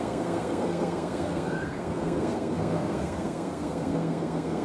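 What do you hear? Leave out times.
A Freightliner Class 66 diesel locomotive passes at close range.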